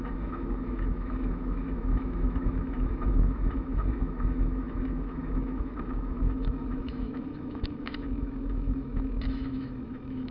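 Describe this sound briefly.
Wind rushing over the microphone and tyres rolling on asphalt during a fast bicycle descent.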